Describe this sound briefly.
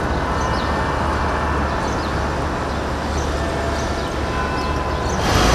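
City street traffic.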